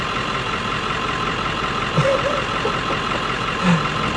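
Pickup truck engine idling, a steady drone with a few fixed tones in it. Two brief low sounds break in, about two and four seconds in.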